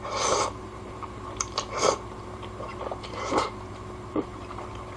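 A person slurping and chewing kalguksu noodles from a bowl: three slurps about a second and a half apart, with a few short clicks between them.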